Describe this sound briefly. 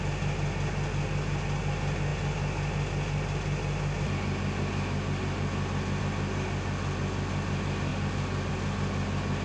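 Steady low drone of a running engine or motor, with an even fine pulsing.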